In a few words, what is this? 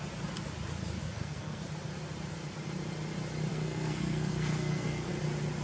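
engine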